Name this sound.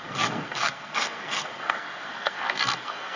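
ratchet wrench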